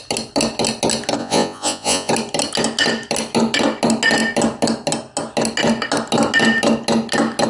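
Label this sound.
fork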